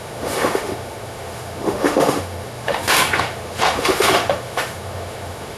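Paper shopping bag rustling and crinkling in short, uneven bursts as a kitten moves about inside it, the busiest rustling a little past the middle.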